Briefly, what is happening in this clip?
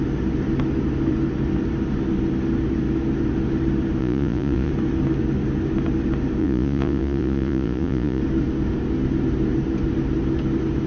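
Steady cabin drone inside a Boeing 787-9 airliner: a low rumble with several constant humming tones.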